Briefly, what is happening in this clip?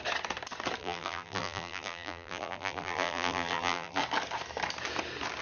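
Funko Pop figure's packaging being handled: the box opened and the clear plastic bag around the vinyl figure crinkling and rustling as it is unwrapped. A dense run of crackles.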